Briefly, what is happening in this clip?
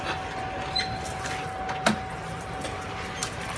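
Heli AC16 electric stand-on pallet stacker driving, with a steady high-pitched whine and scattered sharp clicks and knocks.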